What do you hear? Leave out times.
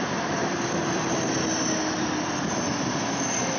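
Siemens Combino tram running on its rails, heard from inside the car: a steady rumble with a thin, high wheel squeal at times.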